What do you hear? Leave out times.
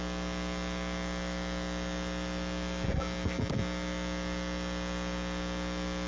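Steady electrical mains hum on an open audio feed.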